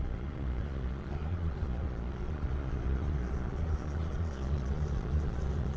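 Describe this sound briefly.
Steady low rumble of a minivan's engine and tyres, heard from inside the cabin as it moves slowly across a parking lot.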